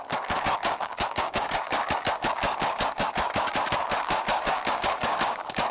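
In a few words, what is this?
paintball marker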